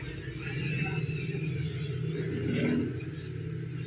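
A steady low mechanical hum, with a brief louder swell about three seconds in.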